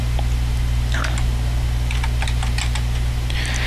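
Computer keyboard being typed on: a scattered run of light keystrokes spelling out a word, over a steady low electrical hum.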